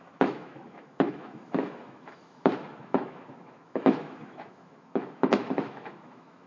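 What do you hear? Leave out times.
Aerial fireworks bursting.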